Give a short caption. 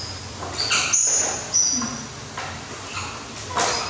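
Baby macaque giving a run of short, high-pitched squeaks and whimpers, several sliding down in pitch: a young macaque begging for food. A few sharp knocks sound between the calls.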